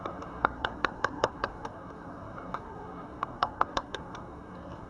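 Two quick runs of sharp clicks, about five a second: the first comes just after the start and the second a little past the middle.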